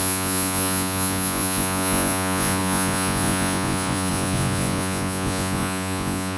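Steady low engine drone with a hiss from a stopped coal train's diesel locomotives idling.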